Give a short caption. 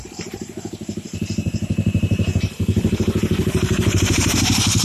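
Two motorcycles pass one after the other, each engine growing louder as it comes near and fading as it goes.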